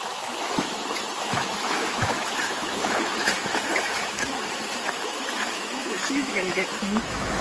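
Creek water running steadily along the trail, with a few soft knocks.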